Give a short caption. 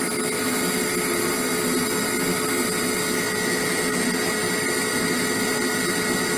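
ASNU fuel-injector testing and cleaning machine running a test.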